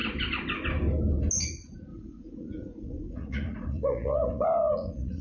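Spotted dove cooing: three short arched coos about four seconds in, the 'fighting' call used as a lure to draw wild spotted doves. Before them, a quick run of bird chirps and one sharp click about a second in.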